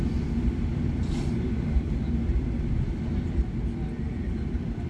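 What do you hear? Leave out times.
Inside an airliner cabin during taxi: the jet engines hum at idle over a steady low rumble from the aircraft rolling along the taxiway.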